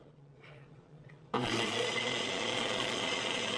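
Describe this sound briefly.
Ninja Professional Plus blender motor blending a protein shake in its single-serve cup on the Auto-IQ smoothie program, running in timed bursts.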